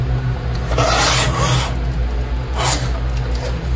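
Sliding paper trimmer's cutting head drawn along its rail, slicing through a sheet of paper: a rasping stroke about a second in lasting nearly a second, then a shorter rasp near three seconds.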